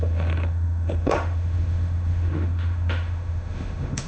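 Screwdriver tightening the nut on a reversing solenoid's terminal post: a few faint ticks and one sharp metal click about a second in. A steady low hum runs underneath and fades out near the end.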